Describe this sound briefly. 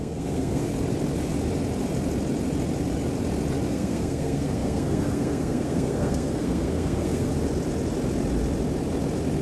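Vehicle engine running steadily, a low continuous drone, heard from inside a vehicle's cabin.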